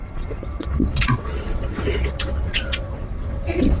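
Close-miked eating sounds: wet lip smacks and chewing clicks from people eating rice by hand. There are a few sharp smacks about a second in and another cluster near the end.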